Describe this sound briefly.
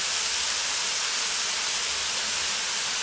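Sliced mushrooms and mini gherkins frying in a cast-iron Dutch oven, with a steady sizzle.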